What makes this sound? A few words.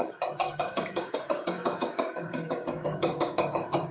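glass jar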